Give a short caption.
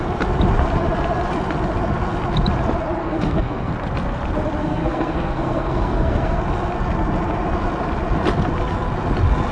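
Electric bike riding along a dirt and gravel trail: a motor whine that wavers in pitch over the rumble of the tyres on the ground and wind on the microphone, with scattered clicks and rattles.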